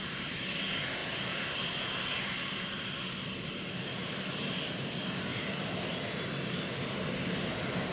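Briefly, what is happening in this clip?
Airbus A320-family twin-jet airliner's engines running on the runway.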